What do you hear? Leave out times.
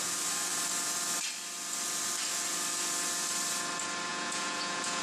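Hydraulic double-acting forging hammer striking, with sharp blows.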